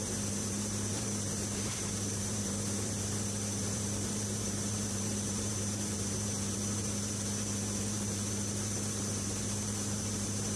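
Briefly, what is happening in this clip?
Lockheed C-130J turboprop engines and six-bladed propellers heard from inside the cabin: a steady, loud drone with a constant low hum and a high whine.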